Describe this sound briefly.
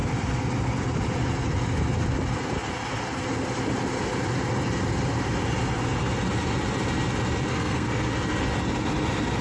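Claas Lexion 660 combine harvester running while it harvests grain: a steady hum from its engine and threshing machinery. The hum grows louder as the machine approaches.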